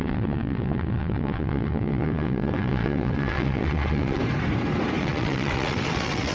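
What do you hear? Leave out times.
German Air Force plane coming in to land, passing low overhead: a loud, steady rumble whose hiss grows brighter as it draws nearer.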